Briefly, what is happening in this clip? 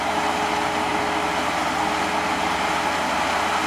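A MarshMaster tracked amphibious mower's engine running steadily, growing gradually louder as the machine works its way closer along the bank.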